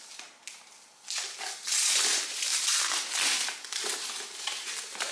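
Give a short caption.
Irregular rustling, crinkling and small clicks from a new handbag being handled with its wrapping and metal chain strap.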